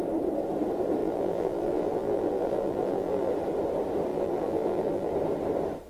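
Steady rushing noise of an electric train running along the line. It cuts off abruptly about six seconds in, leaving only a faint low rumble.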